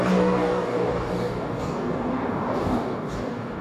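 A motor vehicle's engine passing close by, loudest in the first second or so and then fading away.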